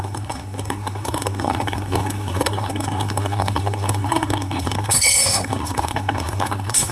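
Scattered light clinks and taps of spoons against a metal saucepan while jam is stirred and tasted, with a brighter clatter about five and a half seconds in, over a steady low hum.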